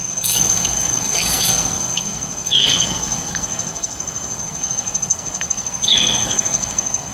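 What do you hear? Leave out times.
A high, rapidly pulsing insect trill that goes on without a break.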